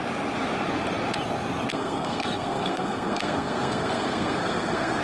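Steady outdoor rushing background noise across a harbour, broken by five sharp ticks about two a second, starting a little over a second in.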